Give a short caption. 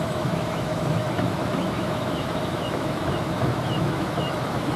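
Level-crossing warning bell, the classic electric bell of an AŽD 71 crossing, ringing steadily with the barriers down, over a low rumble.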